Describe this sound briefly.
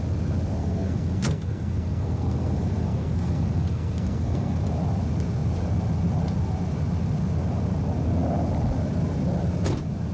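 A limousine's engine idling with a steady low rumble, and a few sharp clicks scattered through it.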